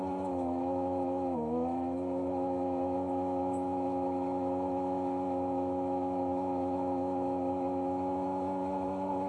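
Sea-Doo personal watercraft engine running steadily under way, its pitch dipping briefly about a second in and then holding steady again.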